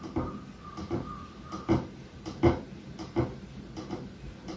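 Whiteboard marker drawing a row of small circles: faint, irregular taps of the felt tip on the board, roughly two a second, with a thin squeak of the tip for about a second near the start.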